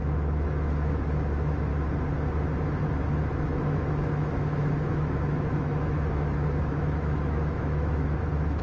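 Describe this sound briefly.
Airbus A320 cabin noise in cruise: the steady low drone of the engines and the airflow past the fuselage, with a deep hum that holds at an even level throughout.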